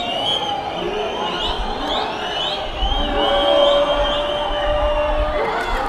Jogo do Vila Nova pela Serie B de 2009
10 August 2009, 22:00